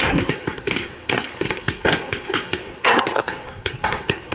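Paintball markers firing in quick, uneven runs of sharp pops, several a second, with short noisy bursts between them.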